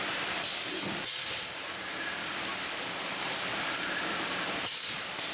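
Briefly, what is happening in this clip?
CNC vertical machining center milling a metal housing under flood coolant: a steady hiss of coolant spray over the machine's running noise.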